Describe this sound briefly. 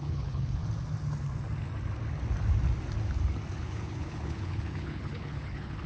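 Steady low rumble of outdoor background noise.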